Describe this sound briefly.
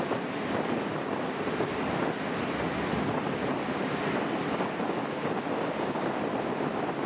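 Strong wind buffeting the microphone over the steady rush of water churned up in a boat's wake.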